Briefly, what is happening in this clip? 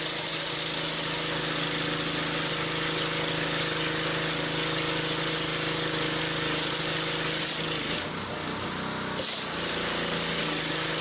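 A pressure washer's engine running steadily, with the hiss of water spraying from a 14-inch spinning-bar surface cleaner scrubbing concrete.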